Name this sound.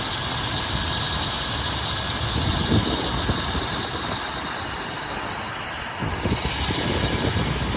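engine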